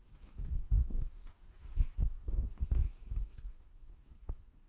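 Plastic packaging on a parcel being handled and pulled: irregular dull thumps and rustling of air-column wrap and plastic film, with a sharp knock near the end.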